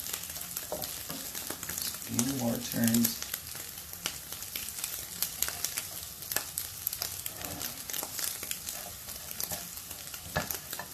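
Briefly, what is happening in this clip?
Scrambled eggs sizzling in a copper-coloured ceramic nonstick frying pan on a gas burner: a steady hiss with frequent small crackles, as a plastic spatula stirs and pushes the eggs, tapping and scraping the pan.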